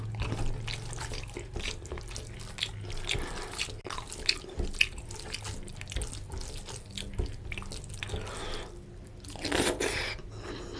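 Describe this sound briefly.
Close-miked eating sounds: wet chewing and lip smacks, and fingers squishing rice into oily curry on a steel plate, in many small clicks and squelches.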